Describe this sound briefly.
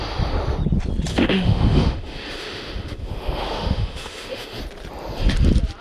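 Wind rumbling on the camera microphone, with irregular rustling and scraping of pine branches and bark as a climber moves near the top of the tree.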